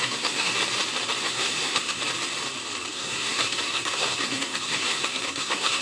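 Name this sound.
blender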